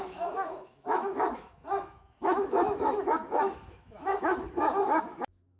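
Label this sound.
dog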